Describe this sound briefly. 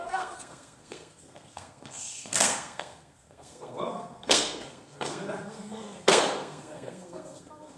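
Hard training sticks striking in stick-fighting sparring: about ten loud, sharp strikes at irregular intervals, several coming in quick pairs, as blows are exchanged.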